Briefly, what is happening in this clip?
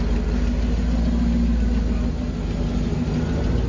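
1998 Jeep Grand Cherokee's 5.9 V8 running steadily in gear with the wheels spinning free on jack stands: a steady drivetrain hum with a faint wavering whine above it. The truck is being run to find a front grinding noise, which the owner suspects comes from a wobbling front CV joint.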